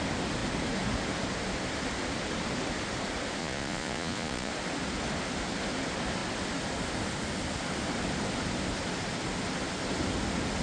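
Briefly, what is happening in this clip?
A waterfall and the stream below it cascading over rocky boulders, giving a steady rush of water.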